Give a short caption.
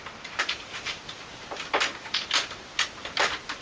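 Irregular sharp clicks, taps and clacks of hard parts being handled and fitted at the top of a window frame while a window air conditioner is installed. They come in uneven clusters, a few louder clacks standing out.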